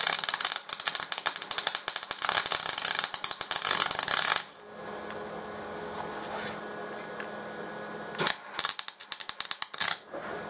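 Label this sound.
welder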